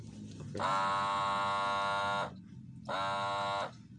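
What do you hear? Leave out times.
Small motor of an electric gallon-bottle water pump whining, switched on and off with a push button on the sprayer handle.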